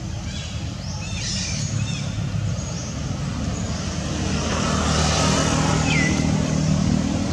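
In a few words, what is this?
vehicle engine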